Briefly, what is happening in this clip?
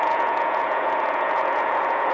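MTH O gauge model diesel locomotives running on three-rail track: a steady whir with a constant high whine that does not change pitch.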